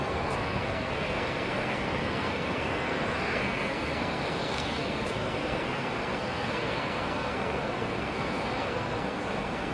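Jet airliner engines at taxi idle: a steady, even rushing noise with a faint high whine.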